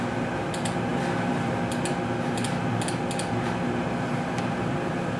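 Steady low hum in a small room, with a scattering of light computer-mouse clicks and a sharper click near the end.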